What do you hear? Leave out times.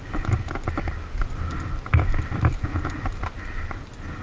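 Dirt bike rolling slowly down a wooded single-track trail at low throttle, its engine a low, faint running note.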